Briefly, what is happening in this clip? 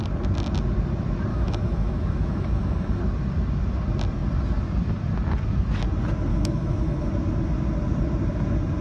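Steady roar inside the cabin of a Boeing 737-800 on final approach: its CFM56-7B engines and the rush of air over the airframe, with a faint steady hum.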